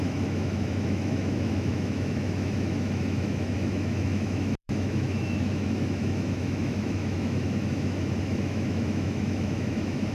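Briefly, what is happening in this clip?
Single-engine turboprop plane's engine and propeller droning steadily inside the cabin, with a steady low hum under a wide rushing noise, during the descent to land.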